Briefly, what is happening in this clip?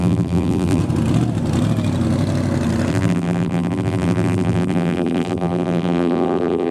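Several vehicle engines racing on an ice track, their pitch rising and falling again and again as they rev up and ease off through the turns, with more than one engine heard at once.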